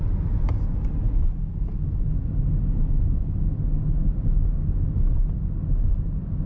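Steady low rumble of road and engine noise inside a moving car's cabin, with a faint click about half a second in.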